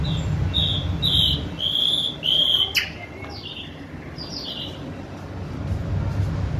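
Caged bulbul singing: short clear whistled notes, several in quick succession in the first half, then a few more spaced out near the end. A steady low hum runs underneath, with a single sharp click midway.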